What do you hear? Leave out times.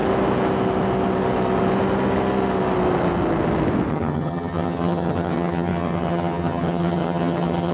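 Paramotor engine and propeller running in flight.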